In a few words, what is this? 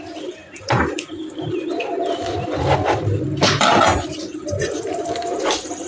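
bird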